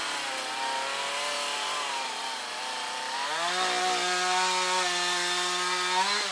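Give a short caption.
Gas chainsaw running close by, its pitch repeatedly rising and dropping as it revs up and bogs down under load while cutting gum wood.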